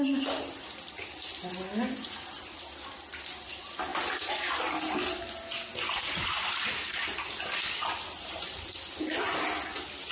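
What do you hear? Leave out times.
Handheld shower spray hissing steadily as water runs onto a puppy's coat and the tiled shower floor.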